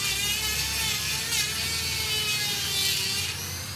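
Electric die grinder grinding down the weld bead on a repaired truck front axle, its whine wavering in pitch as it is pressed into the steel, then stopping shortly before the end.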